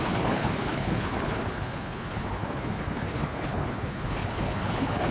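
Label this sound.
waves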